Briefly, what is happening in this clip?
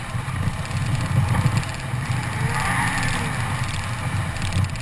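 Toyota Tacoma pickup driving over a desert dirt track, heard from a camera mounted on the outside of the truck: a steady, fluctuating low rumble of engine, tyres on gravel and wind across the microphone.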